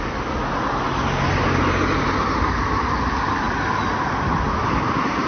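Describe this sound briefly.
Road traffic noise.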